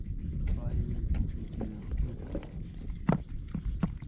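Low voices talking, with scattered knocks and a sharp knock about three seconds in, over a steady low rumbling noise.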